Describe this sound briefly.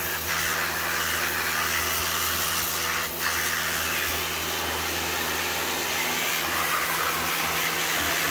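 Pressure washer running steadily, its lance spraying water onto a grimy car engine: a constant pump hum under the hiss of the water jet.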